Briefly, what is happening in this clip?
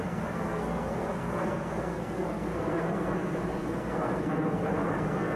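Diesel locomotive of a stopped MARC commuter train running with a steady low hum.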